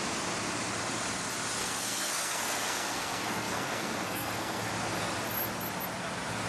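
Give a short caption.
City street traffic: cars driving past at low speed, engines running and tyres on the road.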